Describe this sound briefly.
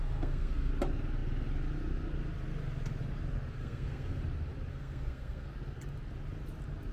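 City street traffic.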